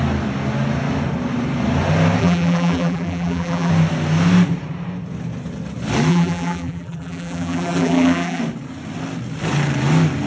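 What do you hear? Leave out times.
Monster truck engine revving hard again and again, its pitch climbing and falling with each burst of throttle.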